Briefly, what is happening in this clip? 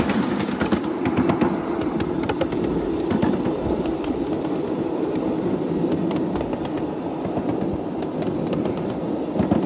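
Ride-on miniature train running along 7.25-inch gauge track: a steady rumble of the cars with frequent sharp clicks and knocks from the wheels over the track and trestle. Later on the clicks thin out and the sound grows duller.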